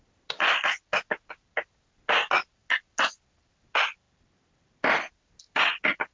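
Chalk writing on a blackboard: about a dozen short, irregular scratches and taps, with dead silence between them.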